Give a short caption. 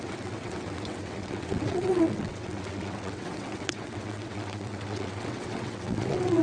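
Steady hiss of rain.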